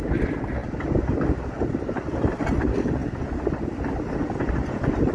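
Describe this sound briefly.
Sany SY75C excavator's diesel engine running as the machine swings and travels on its steel three-bar track pads, with a steady low drone and a dense rattle and clank of the tracks.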